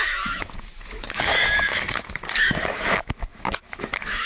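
Wild hog squealing, several high-pitched squeals in short runs, while caught by hunters and a catch dog, with brush and reeds crackling and snapping around it.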